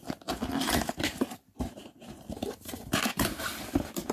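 Folding cardboard box being worked open by hand: the lid's tuck-in tabs scraping and popping free of their slots, with cardboard rustling and a few sharp clicks.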